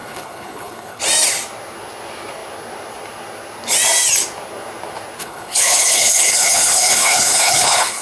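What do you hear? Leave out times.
Cordless electric precision screwdriver whirring in bursts as it backs out the pentalobe screws of a MacBook Pro's bottom panel: two brief spins.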